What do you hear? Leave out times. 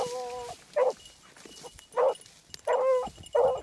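Beagle baying while trailing a scent through grass.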